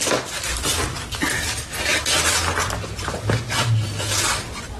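Glitter shaken out of a plastic shaker bottle into a plastic tub: a faint, hissing rustle with scattered light taps.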